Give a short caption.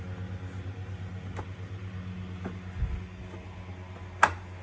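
Plastic latches of a vacuum cleaner's top cover clicking into place as the cover is pressed down: a few light clicks and a dull thump.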